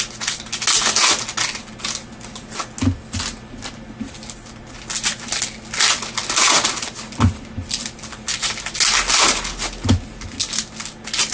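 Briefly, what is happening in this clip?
Plastic trading-card pack wrappers being torn open and crinkled by hand, in a series of short rustling bursts.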